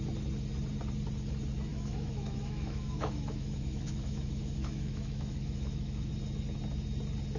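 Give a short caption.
A steady low hum, with a few short light taps and clicks scattered through it.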